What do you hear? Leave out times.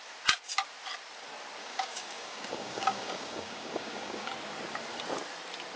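Scattered clicks and light knocks from handling a metal oil pail and its wire bail handle.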